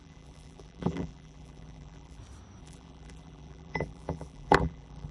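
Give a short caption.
About ten scattered knocks and clinks of steel on steel as a hammer and chisel work the old wooden handle out of the eye of a rusty sledgehammer head, and the head is handled and set down on a wooden board; a few strikes ring briefly. Crickets trill steadily behind.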